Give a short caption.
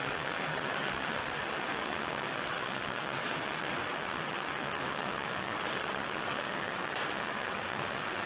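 Heavy rain pouring and floodwater running along a flooded street.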